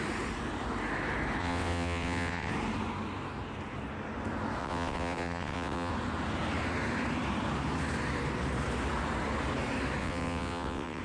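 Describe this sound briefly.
Steady road traffic noise, cars passing one after another.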